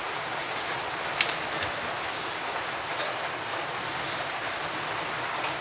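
Steady hiss, with a few light clicks from the metal swivels and beads of a fishing rig as it is handled and checked over.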